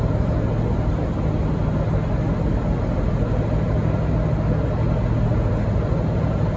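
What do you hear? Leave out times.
V/Line N class diesel-electric locomotive idling at a standstill: a steady low engine drone that holds the same pitch and level throughout.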